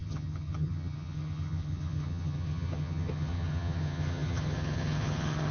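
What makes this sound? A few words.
engine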